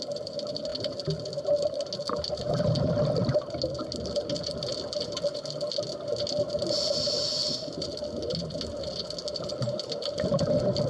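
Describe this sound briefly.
Scuba diver breathing underwater through a regulator.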